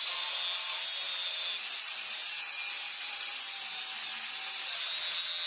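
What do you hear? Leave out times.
Angle grinder cutting through a forged steel blade, in two long runs.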